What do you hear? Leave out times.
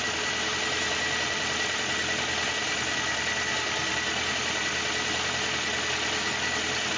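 Toyota Corolla engine idling steadily.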